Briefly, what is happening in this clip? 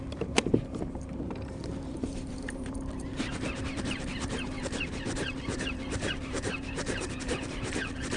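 A pedal-drive kayak's drive being pedalled.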